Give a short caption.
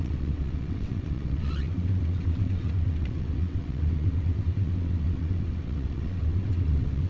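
Lifted four-wheel-drive pickup truck's engine running steadily as it drives through deep, unplowed snow, heard from inside the cab as a low rumble. A few faint clicks are heard over it.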